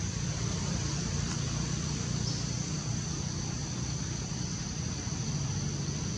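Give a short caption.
Steady outdoor background din: a low rumble under a constant high-pitched drone, with no distinct events.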